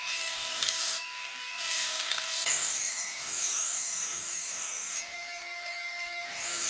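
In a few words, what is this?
table saw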